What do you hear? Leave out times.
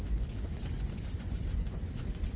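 Fire burning in a fireplace: a steady low rumble with a few sharp crackles now and then.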